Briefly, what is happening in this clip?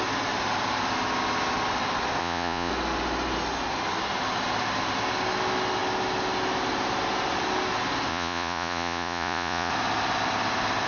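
Heavy diesel truck engine (the M1070 HET's Detroit Diesel 8V-92 two-stroke V8) running after its first start in many years.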